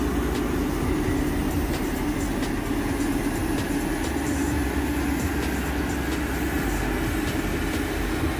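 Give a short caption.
Diesel engine of a JCB VM115 single-drum vibratory road roller running as the machine drives over a dirt road bed, a steady loud drone that grows slightly fainter as it moves off.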